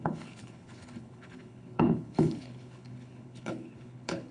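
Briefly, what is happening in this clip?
Glass bowls set down and moved on a wooden cutting board.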